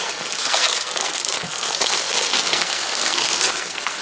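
Vacuum-packed foam mattress inflating out of its cut plastic wrapping: a steady, dense crackling and crinkling of the plastic as the foam expands and draws in air.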